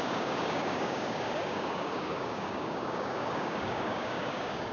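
Ocean surf breaking and washing up a sandy beach, a steady rushing wash of waves.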